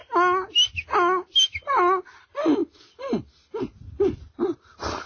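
A man imitating a donkey braying with his voice, hands cupped at his mouth: repeated hee-haw cycles, each a low held note followed by a short high squeak, winding down into a few falling groans and ending with a breathy puff about four and a half seconds in.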